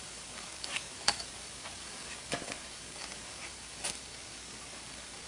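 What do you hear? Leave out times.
Bamboo skewers tapping and scraping against a takoyaki maker's plate as cooked takoyaki balls are lifted out of their wells: light, irregular clicks.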